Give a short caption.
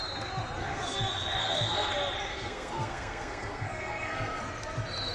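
Busy wrestling-tournament hall: many voices shouting and talking, echoing in the large room, with a dozen or so short, high whistle blasts from referees scattered through. Frequent dull thumps from bodies and feet on the mats run underneath.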